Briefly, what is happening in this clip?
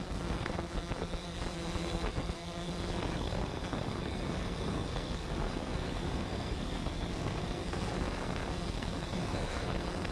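A flying drone's motors and propellers whirring steadily, heard up close by the camera riding on it.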